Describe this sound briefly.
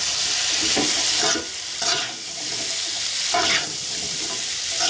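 Food frying in hot oil in a pan: a steady sizzle, with frequent short scrapes and knocks as it is stirred and turned with a spatula.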